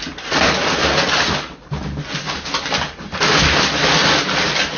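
Rustling and scraping of a cardboard box and its packing material as items are taken out of a parcel, in two spells: one about half a second in and a louder one near the end.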